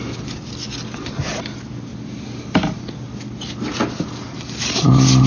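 Soft handling of a freshly opened stack of 1991 Score baseball cards: faint rubbing and a couple of light clicks as the cards are slid through by hand. Near the end a man's voice holds a short steady hum.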